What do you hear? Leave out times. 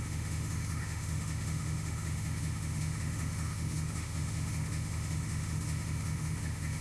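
A 1968 Dodge Coronet wagon's 440 V8 idling steadily, heard at the exhaust while it warms up after its first cold start of the year.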